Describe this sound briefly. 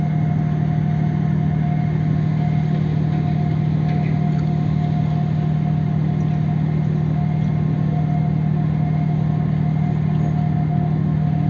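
Ship's engine machinery running steadily: a constant low hum with a steady higher whine above it.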